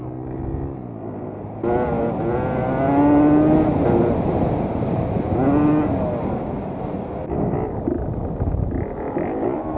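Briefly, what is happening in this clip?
Dirt bike engine under way on a dirt track, revving up and dropping back again and again as it is ridden through the gears.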